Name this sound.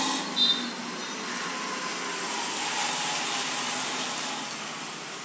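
potter's wheel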